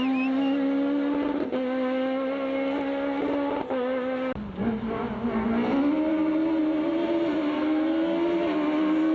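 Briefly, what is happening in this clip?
Peugeot 306 Maxi kit car's naturally aspirated 2.0-litre four-cylinder rally engine running at high revs, with small steps in pitch as it shifts.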